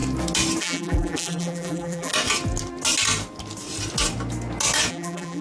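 Metal kitchenware clinking and scraping as chopped peppers and onion are scraped from a stainless steel bowl into a steel cooking pot. It comes as a run of about a dozen sharp, irregular clinks.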